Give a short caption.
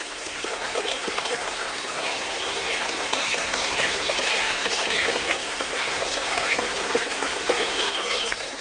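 Water trickling steadily. Small birds chirp now and then.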